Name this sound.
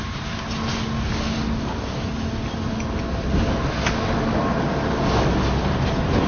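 brush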